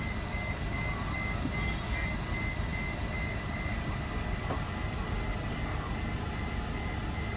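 Steady low rumble of airport apron machinery, heard through terminal glass, with a high-pitched warning beeper repeating evenly throughout, of the kind sounded by a reversing ground-service vehicle.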